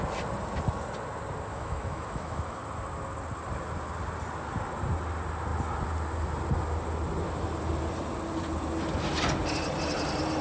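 Steady high-pitched insect drone, with a low rumble underneath and a few sharp knocks near the start and about nine and a half seconds in.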